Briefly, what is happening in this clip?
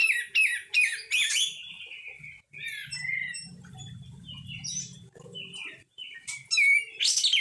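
Male kapas tembak (olive-winged bulbul) singing loud, harsh phrases of rapid chattering notes.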